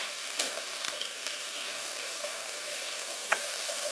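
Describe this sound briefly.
Chicken fillets sizzling in a non-stick frying pan, a steady hiss of frying.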